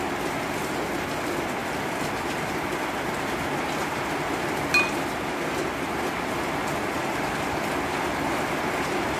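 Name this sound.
background noise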